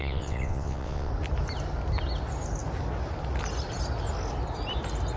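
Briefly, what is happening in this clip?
Scattered small-bird calls and chirps over a steady low outdoor rumble.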